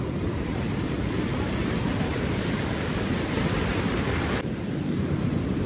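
Steady rushing of the fast-flowing Merced River at the top of Vernal Fall, a dense low noise. The hiss in it dulls suddenly about four and a half seconds in.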